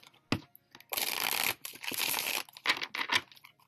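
A deck of tarot cards shuffled by hand: two rushes of riffling cards in the middle, with a few sharp clicks before and after.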